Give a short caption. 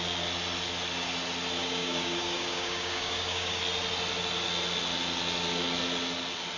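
Dual-action polisher with a yellow Rupes pad running steadily on the car's hood: the refining stage of a paint correction, with Sonax Perfect Finish polish.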